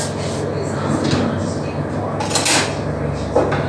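Kitchen drawers and cupboards being opened and shut, with one sharp clack about two and a half seconds in, over a low steady hum.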